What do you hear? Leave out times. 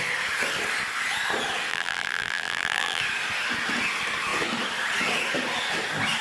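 Several small electric radio-controlled UTV trucks racing together: overlapping motor whines rising and falling in pitch as the throttles open and close.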